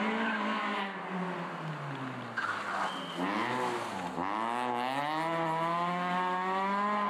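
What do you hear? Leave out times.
Peugeot 206 RC rally car's 2.0-litre four-cylinder petrol engine revving hard as the car pulls away and runs through the gears, its pitch climbing and dropping again and again with each shift and lift.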